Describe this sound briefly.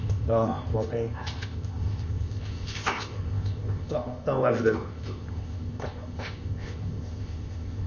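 A man's voice speaking in short bursts over a steady low hum in a small workshop room, with a couple of light ticks.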